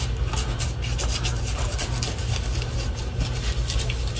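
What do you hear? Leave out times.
A dried-out wet wipe rubbing lightly over a paper craft tag in quick, soft, scratchy strokes, wiping ink off its shiny parts.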